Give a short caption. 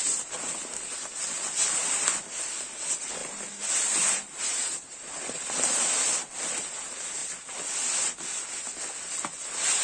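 Rustling and swishing of a down sleeping bag's nylon shell in irregular bursts as it is pushed by hand into its compression sack.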